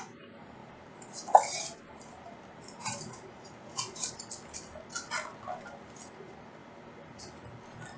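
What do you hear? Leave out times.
Hands opening a Prizm Mosaic trading-card box. First a few sharp clicks and taps of the cardboard box.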